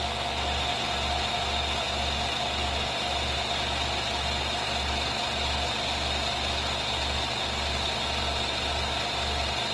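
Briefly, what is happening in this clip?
Film projector running: a steady mechanical whir and hum with an even low pulsing from the film-advance mechanism.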